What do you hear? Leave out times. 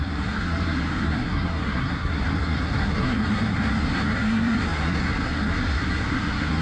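Enduro dirt bike engine running under way along a gravel track, steady with small rises and falls in pitch as the throttle changes, over a heavy low rumble of wind on the bike-mounted camera.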